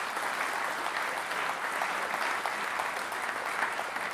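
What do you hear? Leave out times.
Audience of a few hundred applauding.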